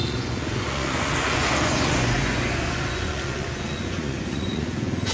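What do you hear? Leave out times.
Motor scooters riding past on a street.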